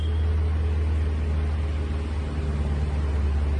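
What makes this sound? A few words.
car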